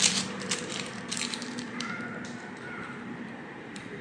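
Rustling and light clicks from decorating supplies being handled on a table, likely plastic piping bags and scissors, busiest in the first second and a half, then only faint handling noise.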